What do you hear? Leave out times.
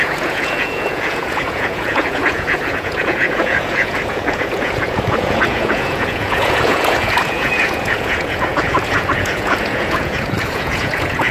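Mallard ducks quacking on and off, among many short clicks and taps.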